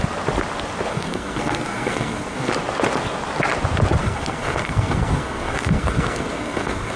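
Footsteps of a person walking on a paved street, quiet and uneven, with short clicks and soft thumps.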